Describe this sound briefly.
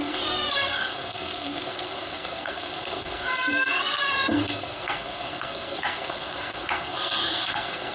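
Battered boiled-egg pieces deep-frying in hot oil: a steady sizzle with frequent sharp crackles.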